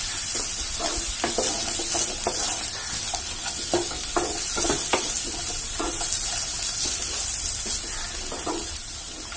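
Chopped onions and green capsicum sizzling as they fry in hot oil in a nonstick kadhai, stirred with a wooden spatula that scrapes and taps against the pan at irregular moments.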